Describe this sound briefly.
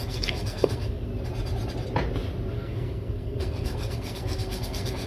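Felt-tip marker scratching back and forth on a colouring-book page, faint and in stretches of quick strokes, with a few light clicks between them.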